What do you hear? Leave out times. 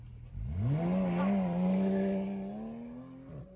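Porsche 911 GT3's flat-six engine revving hard as it pulls away from a standstill.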